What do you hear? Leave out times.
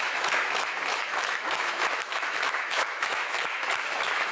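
Audience applause: steady, dense clapping from a full hall, sustained at an even level throughout.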